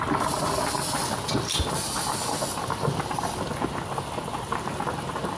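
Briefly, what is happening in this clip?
Soy-sauce braising liquid bubbling and sizzling in a wok around a whole chicken: a steady hiss with scattered small pops.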